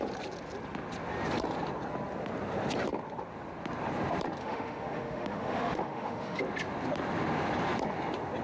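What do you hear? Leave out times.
Tennis ball hit back and forth in a long baseline rally on a hard court.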